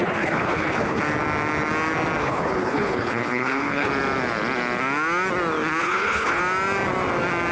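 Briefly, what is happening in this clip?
Honda CT110 postie bike's single-cylinder four-stroke engine revving up and easing off again and again as it rides through traffic.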